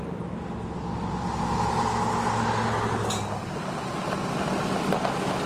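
Road traffic: a motor vehicle's tyre and engine noise swells to a peak about two seconds in and then eases off, over a steady low engine hum.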